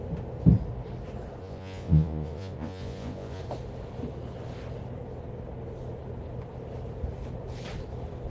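Two dull, low thumps about a second and a half apart, with a few faint clicks, over a steady low hum.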